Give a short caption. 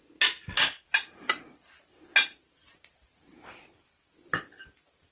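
Metal fork clinking and scraping against a ceramic plate while picking at boiled potatoes: about nine short, sharp clinks at uneven intervals.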